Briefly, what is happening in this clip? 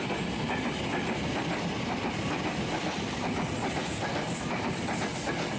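Ex-Tokyo Metro 6000 series electric commuter trains passing close by, with steady wheel-on-rail running noise.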